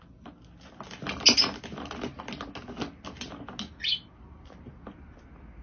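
A rosy-faced lovebird's claws and beak clicking and scrabbling on a plastic swing-lid bin as it pushes past the lid, with rustling of the plastic bin bag. A couple of short high squeaks come about a second and a half and four seconds in.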